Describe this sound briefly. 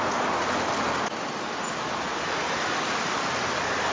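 Dense, continuous clatter of many horses' hooves on a paved street. The sound changes abruptly in level a few times.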